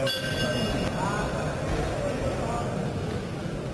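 Boxing ring bell struck about a quarter second in. Its ringing tone fades over a second and a half or more, over crowd noise and shouted voices.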